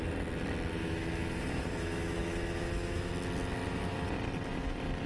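Motorcycle engine running at a steady cruise while riding, its pitch climbing slightly a few seconds in, with wind rumble on the microphone.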